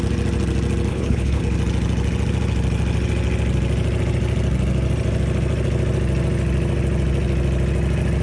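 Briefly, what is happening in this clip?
Ducati Panigale V4's V4 engine idling steadily through an FM Project aftermarket exhaust.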